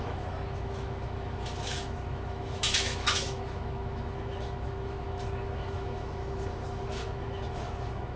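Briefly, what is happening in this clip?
City bus interior with the engine running: a steady low rumble and hum.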